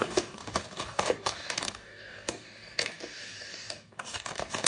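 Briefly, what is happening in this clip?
A toy's plastic blister pack and cardboard backing being torn open by hand: irregular crinkling and tearing, with many sharp clicks as the plastic is bent and pulled apart.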